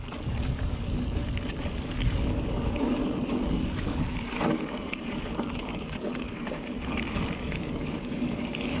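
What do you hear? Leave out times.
Mountain bike being ridden on a dirt singletrack.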